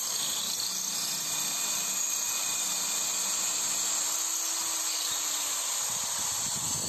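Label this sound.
electric drill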